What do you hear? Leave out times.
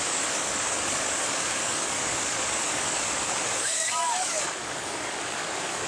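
Water rushing over a river weir.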